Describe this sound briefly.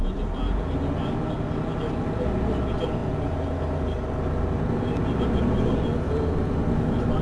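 Mercedes-Benz Citaro city bus engine running steadily.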